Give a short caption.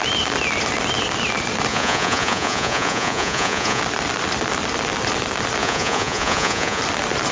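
Steady rain falling and pattering on surfaces, with a dense scatter of drop ticks. Faint high chirps come and go in three short runs.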